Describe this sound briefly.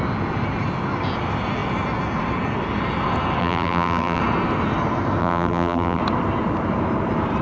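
Small engines of racing radio-controlled boats running out on the water.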